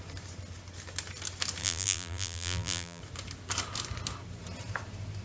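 Foil booster pack of trading cards being torn open and crinkled in the hands: faint bursts of short crackles, two clusters with a single click near the end.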